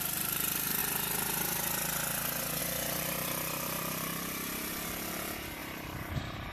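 Small petrol engine of a hydraulically driven Toylander buggy running steadily as it drives along, with a continuous hiss over it that drops away about five and a half seconds in. A few low thumps follow near the end.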